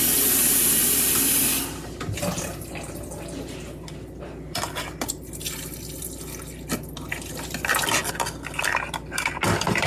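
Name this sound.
water tap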